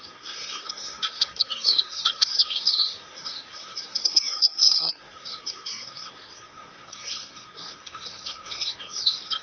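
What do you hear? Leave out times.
Golden-bellied gerygone (rametuk laut) singing.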